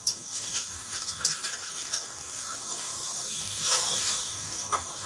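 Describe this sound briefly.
Birds in an aviary chirping and clicking.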